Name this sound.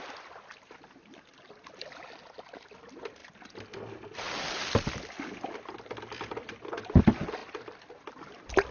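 rowing boat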